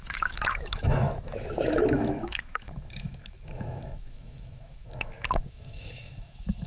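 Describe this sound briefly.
Water gurgling, heard underwater, with scattered sharp clicks and knocks.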